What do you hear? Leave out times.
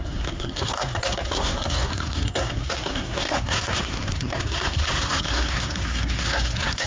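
Plastic poly mailer envelope being torn open by hand and the black plastic bag inside crinkled and pulled out: irregular crackling and rustling of plastic throughout.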